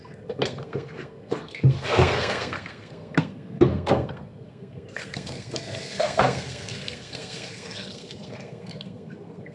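Hands swishing and splashing spring onion leaves and herbs in a plastic basin of water in a stainless steel sink. About four and a half seconds in, a steady rush of running water lasts a few seconds, then fades to faint dripping and handling sounds.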